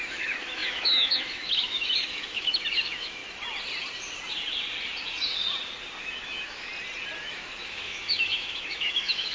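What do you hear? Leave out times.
Many small birds chirping and twittering at once: a dense, continuous chorus of short, high calls.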